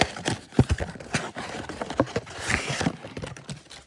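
Cardboard trading-card box being handled and opened up close: a run of irregular knocks and taps with cardboard rustling, the loudest knock about half a second in and a longer rustle about two and a half seconds in.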